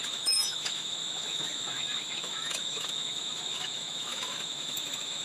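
Steady high-pitched trill of insects, like crickets, unbroken throughout. Just under half a second in, a metal tool clinks once with a short ring, and a couple of lighter knocks follow as the mechanic works the inner tube out of a motorcycle tyre.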